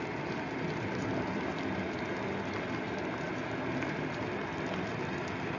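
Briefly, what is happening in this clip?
Beef bites simmering in a slow cooker: a steady soft bubbling and crackling.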